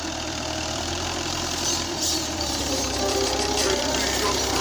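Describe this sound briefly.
Fiat New Holland 640 tractor's diesel engine running steadily under load as it pulls a disc harrow through tilled soil.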